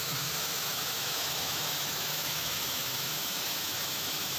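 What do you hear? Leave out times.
High-pressure water jet from a car-washing machine's spray gun, hissing steadily, with the low hum of its three-piston pump and motor running underneath.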